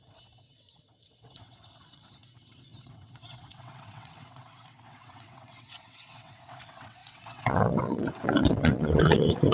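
Wind buffeting the microphone in loud, irregular gusts that start about seven and a half seconds in, over faint background sound before that.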